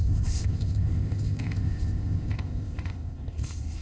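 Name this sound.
car interior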